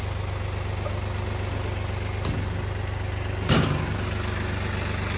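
Tractor diesel engine running steadily while pulling a planter through the field, with a faint click partway through and a sharper knock about three and a half seconds in.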